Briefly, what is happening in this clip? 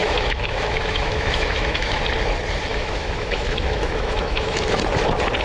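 Tyres rolling over gravel: a steady, even noise with a strong low rumble underneath.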